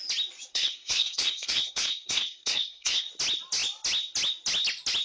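A caged ciblek (prinia) calling loudly in a fast, even run of sharp, high chip notes, about four a second, each note sweeping downward.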